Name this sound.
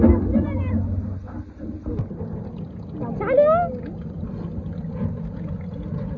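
voice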